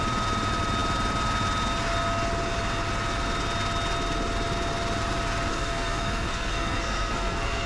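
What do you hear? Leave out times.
UH-1Y Venom helicopter in flight heard from inside its open-door cabin: steady rotor and engine noise with a constant high whine and no gunfire.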